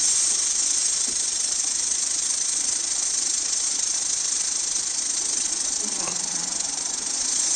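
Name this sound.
rattlesnake rattle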